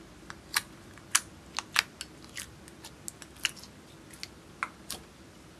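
Orange slime peeled out of a clear plastic tub, giving irregular sharp sticky clicks and pops that stop about five seconds in.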